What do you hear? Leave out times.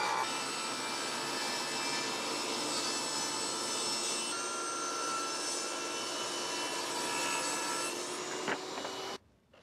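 Power saws cutting thin cedar board.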